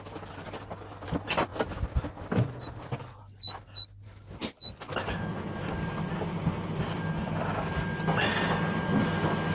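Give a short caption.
Knife carving a roast beef joint on a plastic chopping board, with clicks and knocks of the knife and fork against the board.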